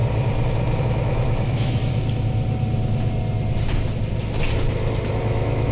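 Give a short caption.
Mercedes-Benz Citaro C2 city bus heard from inside the passenger saloon while driving: steady low diesel drone with road noise.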